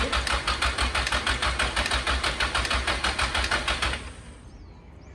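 Nissan SR four-cylinder engine being cranked over by its starter with the spark plug wires disconnected, turning over in an even rhythm without firing, to get oil pressure up before a first start. A click runs through the cranking, which the owner suspects is a collapsed hydraulic lash adjuster. The cranking stops a little before the end.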